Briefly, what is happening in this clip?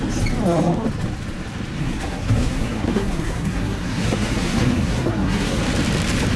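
Cabin noise of a MAN Lion's City CNG city bus driving on a wet road: its natural-gas engine and tyre noise run steadily.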